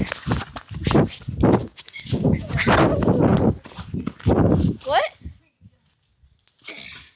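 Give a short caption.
Loud rustling and knocking of a phone microphone carried by someone running, with a few short vocal sounds.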